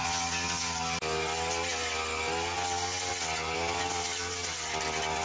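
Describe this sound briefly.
Backpack brush cutter's small petrol engine running at high speed.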